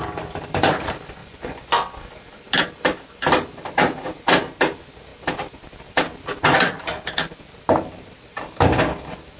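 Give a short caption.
Screwdriver driving a ballast mounting screw into the sheet-metal fluorescent fixture.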